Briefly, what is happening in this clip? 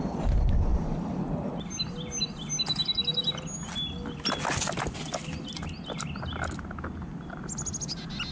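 Songbirds calling outdoors: repeated quick runs of high chirps and short trills, coming in several bouts.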